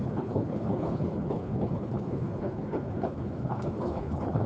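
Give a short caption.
Queensland Rail 2000 class diesel rail motor running along narrow-gauge track, heard from inside its cab.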